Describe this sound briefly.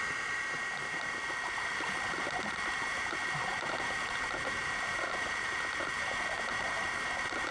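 Underwater sound picked up by a camera in its waterproof housing: a steady high hum with irregular sharp clicks and crackles scattered through it.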